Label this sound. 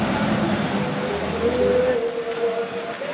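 boat engine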